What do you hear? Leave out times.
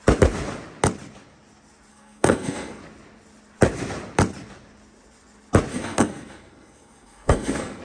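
Consumer aerial fireworks firing.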